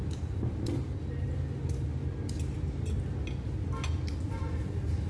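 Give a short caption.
Clinks and knocks of tableware on a restaurant table.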